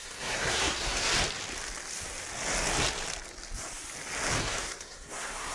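Dry chopped straw and a clear plastic bag rustling and crinkling as handfuls of straw are pushed into the bag, coming in several uneven swells.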